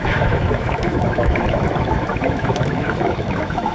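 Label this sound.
scuba bubbles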